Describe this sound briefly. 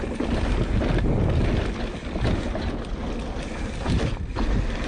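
Pivot Switchblade mountain bike ridden fast down a dirt trail: a continuous rumble of tyres on dirt, broken by frequent knocks and rattles over bumps, with wind buffeting the microphone.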